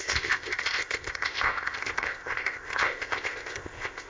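Foil wrapper of a Japanese Pokémon booster pack crinkling in irregular crackles as it is handled and opened by hand.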